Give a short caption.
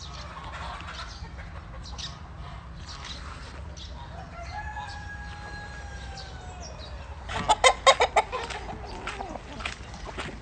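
A rooster crowing.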